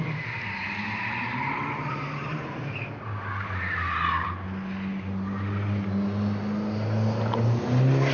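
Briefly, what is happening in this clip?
Drift cars' engines revving up and falling back again and again, with tyres squealing as the cars slide sideways through the turn.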